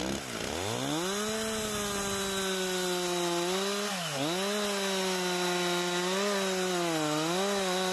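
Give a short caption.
Stihl MS 361 two-stroke chainsaw cutting through a thick tree trunk near full throttle, the engine note wavering as the chain loads in the wood.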